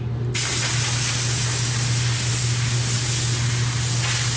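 Compressed-air blow gun on a red air hose, blasting a steady hiss of air that starts about half a second in, to blow a freshly ground wet glass piece dry. A steady low hum runs underneath.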